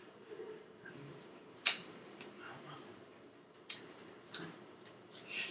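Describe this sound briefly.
Hands clapping and slapping against each other while signing in sign language: several sharp taps.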